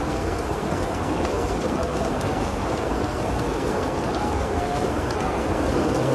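Steady rain falling, with scattered ticks of individual drops striking nearby surfaces.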